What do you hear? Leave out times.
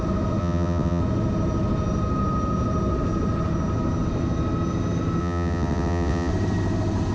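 Bell 206B JetRanger III helicopter heard from inside the cockpit: the Allison 250 turbine's steady whine over the low, fast thrum of the rotor.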